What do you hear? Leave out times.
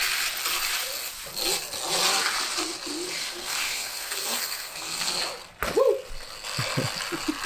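Modified 72-volt Sur-Ron electric dirt bike ridden in a wheelie: a broad whir of electric motor, chain and knobby tyres on concrete. The motor has lost power from overheating and has a noise the owners say it shouldn't make.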